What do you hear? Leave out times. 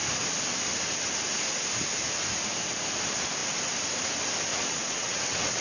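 Heavy rain falling hard and steadily, a dense, even hiss.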